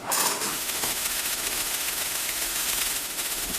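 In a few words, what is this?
hiss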